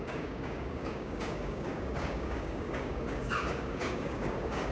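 A New York City subway train of R142-family cars running steadily, with a constant low rumble and a regular clickety-clack of wheels over rail joints. A brief higher squeak sounds a little past halfway.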